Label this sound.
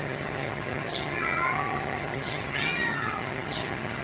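cat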